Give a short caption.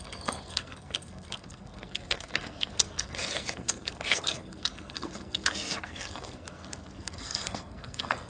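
Eating by hand: metal bracelets, rings and chains clinking and jangling in short, irregular clicks as the hands tear cooked chicken apart on a plate, with faint chewing.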